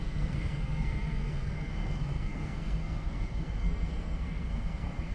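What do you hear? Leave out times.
Steady low hum of a building's ventilation and air conditioning.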